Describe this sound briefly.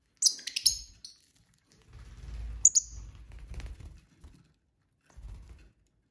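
Pet lovebirds chirping in short, high, scratchy calls, now single and now in busy runs of rapid chirps.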